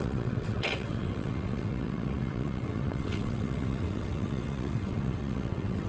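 Steady low rumble of restaurant kitchen equipment, with one sharp click about half a second in and a fainter one a few seconds later.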